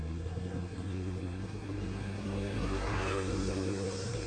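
Road traffic: a motor vehicle's engine passing on the road alongside, over a steady low rumble, getting louder to a peak a little past the middle and then easing off.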